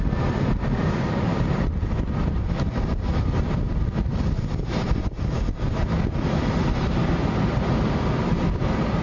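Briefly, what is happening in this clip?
Jet engines of taxiing airliners, an Airbus A321 among them, running at low taxi thrust: a steady rumble with a faint turbine whine.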